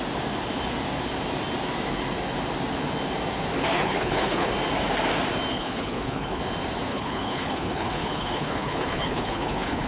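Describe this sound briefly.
Hull Trains Class 180 diesel multiple unit approaching slowly over pointwork, its diesel engines running steadily under the rumble of the wheels.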